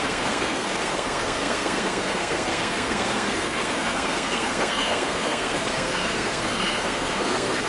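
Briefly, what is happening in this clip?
A steady rush of flowing water, like a stream.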